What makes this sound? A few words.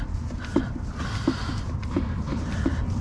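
oil pump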